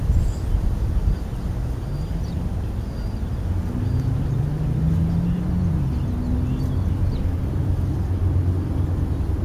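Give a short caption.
Road traffic: a steady low engine hum from passing vehicles.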